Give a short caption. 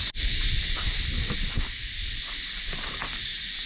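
A steady high-pitched insect chorus.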